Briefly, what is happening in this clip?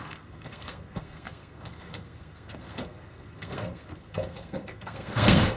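Irregular sharp knocks of a hand tool striking a log on a sawmill bed, about a dozen strokes.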